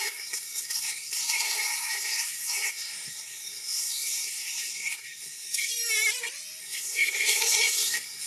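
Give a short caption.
Small electric hand tool's motor whining.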